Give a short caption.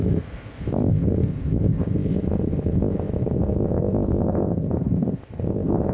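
Wind buffeting the camera microphone.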